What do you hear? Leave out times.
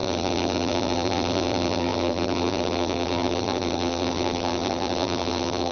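Steady, even rushing noise of machinery with a low hum underneath, from a steam locomotive standing while its tender is coaled by a hydraulic grab crane.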